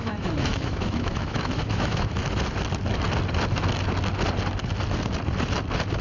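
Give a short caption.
Steady rushing noise with a low, even hum under it: wind across the microphone on an open ship's deck, over the ship's engine hum.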